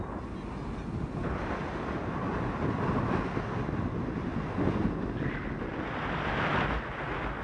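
Wind rushing over the microphone of a paraglider pilot in flight, an uneven roar of airflow that swells about six and a half seconds in.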